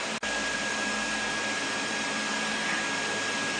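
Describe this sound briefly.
Induction brazing machine on a diamond saw blade welding rack running.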